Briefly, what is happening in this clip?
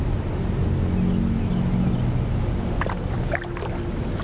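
Kayak paddling on calm water: the paddle blades dip in, and water splashes and drips in scattered short bursts over a steady hiss.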